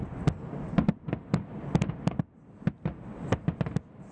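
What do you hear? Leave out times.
Fireworks display.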